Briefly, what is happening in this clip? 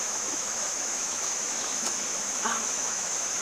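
Steady high-pitched drone of insects in the forest, unbroken throughout.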